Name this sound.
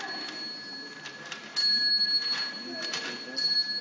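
bell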